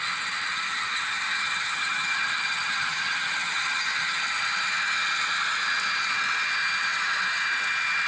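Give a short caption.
HO-scale model diesel locomotives and freight cars running past on the track: a steady high hum and rolling noise with a few held tones, swelling as the locomotives pass and easing off as the cars follow.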